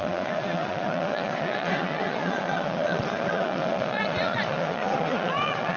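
Pitch-side sound of a professional football match in a near-empty stadium: steady background noise with players shouting to each other, more often near the end, and a ball kick or two.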